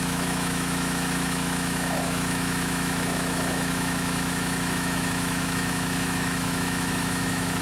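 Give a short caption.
Small engine of a pressure washer running steadily under load while the wand sprays into a flooded, muddy hole.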